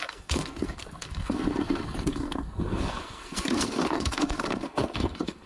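A freshly landed triggerfish flopping and being dragged on a fiberglass boat deck: a quick run of sharp knocks, slaps and scrapes, uneven in timing.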